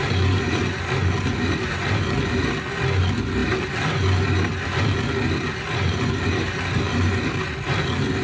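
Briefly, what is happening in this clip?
Hand-cranked metal grain mill grinding flax seeds: its burrs crush and rasp the seeds in a steady, rhythmically repeating grind as the crank turns.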